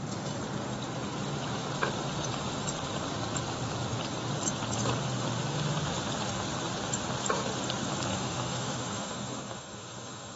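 Balls of shrimp paste wrapped in strips of spring-roll wrapper deep-frying in a pan of oil: a steady sizzle with a few sharp pops, growing quieter near the end.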